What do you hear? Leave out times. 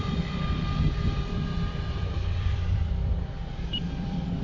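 OMPHOBBY M4 Max electric RC helicopter in flight at the higher headspeed, with a steady whine from the motor and main rotor blades.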